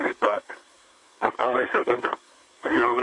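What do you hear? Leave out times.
A man talking over a telephone line: thin, narrow-band speech in phrases with short pauses, and a steady line hiss between them.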